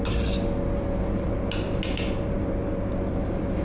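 A metal spatula clinking and scraping against a stainless steel bowl and a small glass dish while thick gel serum is scooped out, with a few sharp clinks, three of them close together around the middle.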